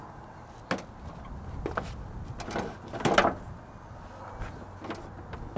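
A few irregular knocks and clunks, roughly one a second, the loudest about three and a half seconds in.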